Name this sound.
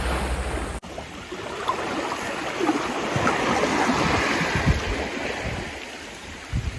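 ocean waves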